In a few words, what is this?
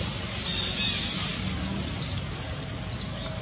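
bird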